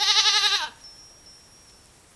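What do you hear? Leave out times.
Goat bleating.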